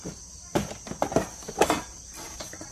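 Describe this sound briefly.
Wooden parts of an old sewing-machine base knocking and clattering as they are handled and set down.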